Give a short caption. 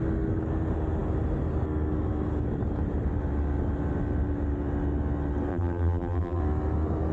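Kawasaki Ninja 250R's parallel-twin engine running under way, heard from the rider's seat.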